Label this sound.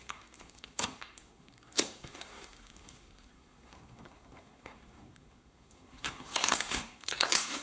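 slime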